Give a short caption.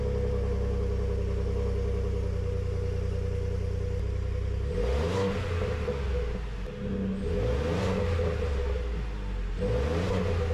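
Ford F-150's 3.5 L EcoBoost twin-turbo V6 idling through its exhaust.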